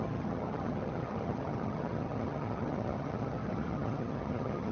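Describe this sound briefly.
Steady rumble of a moving vehicle.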